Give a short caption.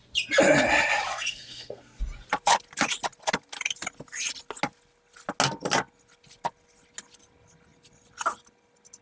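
A car wheel being hung on the hub studs by hand: a rustle and a dull thump as it goes on.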